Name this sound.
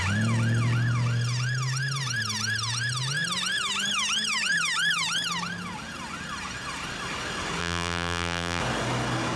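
emergency siren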